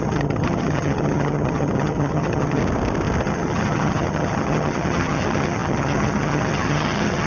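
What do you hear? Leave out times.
Mitsubishi Lancer Evo 3 rally car driving fast on a gravel stage, heard mostly as a steady rush of wind buffeting the outside-mounted camera's microphone over the car's engine and tyres.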